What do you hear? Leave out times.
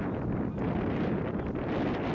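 Steady wind noise buffeting the microphone, a dense rush strongest in the low range with no let-up.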